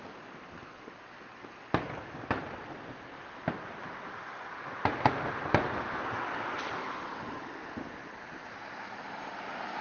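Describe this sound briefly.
Distant fireworks going off in irregular sharp bangs, some in quick clusters, over the sound of passing street traffic that swells and fades as cars and a van go by.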